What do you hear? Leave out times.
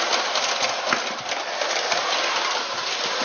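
Large electric toy train running on track powered through the rails, a steady motor whir with scattered clicks of the wheels over the track.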